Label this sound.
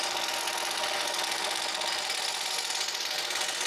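scroll saw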